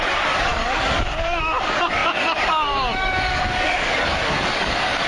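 Steady noise of heavy rain and wind on the microphone, with crowd voices shouting and calling out between about one and four seconds in.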